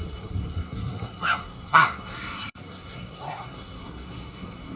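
Geese honking in a few short calls, the loudest about two seconds in.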